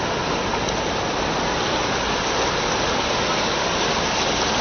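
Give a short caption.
Ocean surf washing over the shallows: a steady rushing of small breaking waves and moving water.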